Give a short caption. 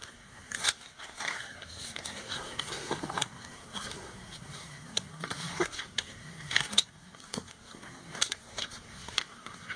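Glossy catalogue pages being handled and turned by hand: irregular paper rustling with crisp flicks and crackles.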